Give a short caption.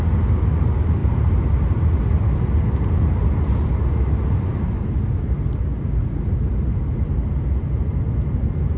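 Steady low rumble and hiss of a Shinkansen bullet train's passenger cabin while the train is running.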